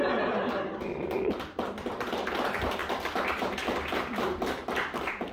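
Audience applauding: a dense patter of many hands clapping that stops fairly suddenly near the end.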